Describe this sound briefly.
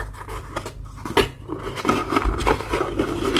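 Packaging of an LED headlight bulb being opened and handled by hand: irregular crinkling, tearing and scraping of plastic and cardboard, with sharp clicks.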